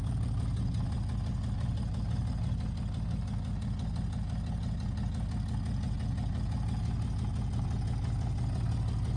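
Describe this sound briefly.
Honda CBX 1000's air-cooled inline-six engine idling steadily as it warms up.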